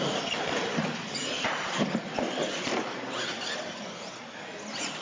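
Solid-axle R/C monster trucks racing on a concrete floor: electric motors whining and tyres squealing, with a few sharp knocks as they hit ramps and obstacles.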